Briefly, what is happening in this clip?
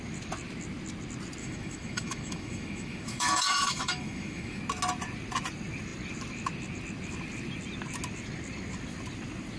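A shallow stream trickling over stones while a small brass teapot is dipped, filled and rinsed in it, with water pouring and splashing in swells.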